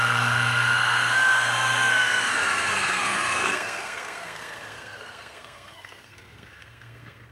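Handheld angle polisher running a foam buffing pad across a car's painted panel, a loud, steady high-pitched whine. About three and a half seconds in it is switched off and the whine falls in pitch and fades as the pad spins down, with a single click near the end.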